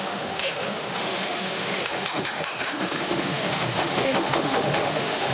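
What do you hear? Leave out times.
Fish pieces frying in a sauté pan on a commercial gas range, a steady sizzle.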